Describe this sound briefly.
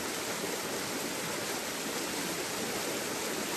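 A small stream rushing and splashing over a low rocky drop: a steady, even rush of water.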